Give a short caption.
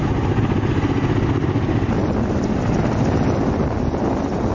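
Ka-52 attack helicopter's rotors and turbine engines running steadily. The sound changes abruptly several times.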